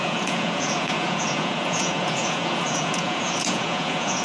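A handful of short, sharp clicks and taps, about four in all and loudest about three and a half seconds in, from a boxed tablet being handled and turned in the hands. Behind them a steady hiss with faint high chirps repeating about twice a second.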